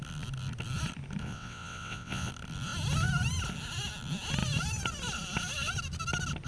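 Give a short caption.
Wind rumbling and buffeting on a body-worn action camera's microphone, uneven.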